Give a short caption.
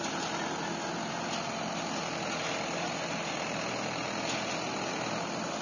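Trakstar 550 tractor's diesel engine running steadily while it tows and powers a round baler through straw, the engine and the working baler making one continuous mechanical noise.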